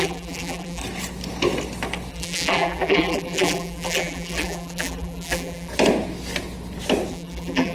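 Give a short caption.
Hand work on a Kubota compact tractor's plastic tail light assembly: scattered small clicks, taps and scrapes of a screwdriver and the plastic lens as it is unscrewed and pried off. The clicks come in small clusters with pauses between.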